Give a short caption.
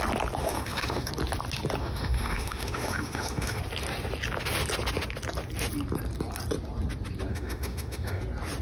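Miniature dachshunds crunching and chewing treats taken from a hand: a run of irregular crisp crunches and clicks.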